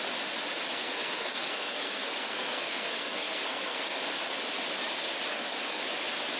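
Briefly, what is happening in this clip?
Small waterfall and rocky stream rushing steadily, an even hiss of falling water.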